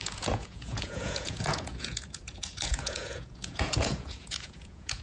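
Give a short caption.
Plastic shrink wrap on a DVD case being slit and torn open, crinkling in short bursts with scattered clicks and quiet gaps between.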